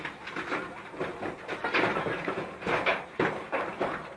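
Two cats scuffling on a corrugated metal roof: irregular clattering, knocks and rattles of the sheet metal as they grapple and scramble.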